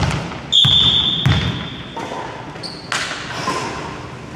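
Volleyball bounced a few times on the sports hall floor, sharp knocks with a short ring in the hall, before the serve. A referee's whistle sounds once, a steady shrill tone about a second and a half long, signalling the serve.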